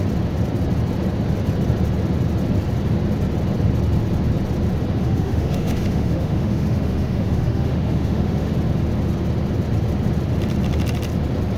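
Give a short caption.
Steady low rumble of engine and tyre noise inside a vehicle's cabin, cruising at highway speed on an expressway.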